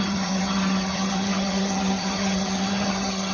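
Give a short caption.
Electric 5-inch random orbital sander with an 80-grit disc running steadily as it sands a concrete countertop, smoothing off the fibre hairs from the fibre-reinforced concrete.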